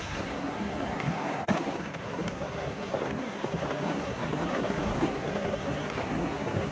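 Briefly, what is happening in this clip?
Torrential rain pouring down on pavement and standing water, with runoff rushing into a flooded storm drain.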